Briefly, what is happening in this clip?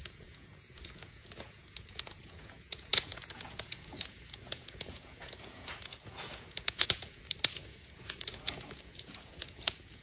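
Crackling wood fire: a steady run of small irregular pops and snaps over a low rumble.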